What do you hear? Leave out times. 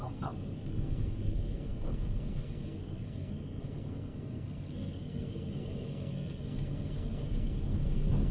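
Hydraulic excavator's diesel engine running under the operator's seat, heard from inside the cab as the arm and bucket are worked.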